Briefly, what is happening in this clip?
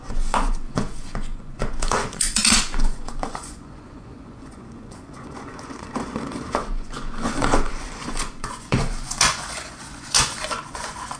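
A trading-card box being unwrapped and opened by hand: plastic wrap crinkling and tearing, and the cardboard box and lid rustling and knocking as they are handled. Scattered short rustles and clicks.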